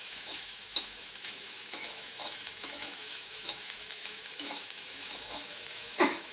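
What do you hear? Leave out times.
Shredded cabbage, onion and capsicum stir-frying in a metal kadhai: a steady sizzle.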